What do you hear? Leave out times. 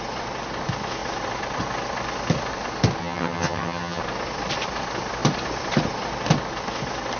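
Inside a city bus: a steady low engine drone.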